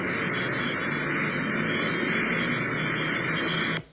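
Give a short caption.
Steady hiss of static.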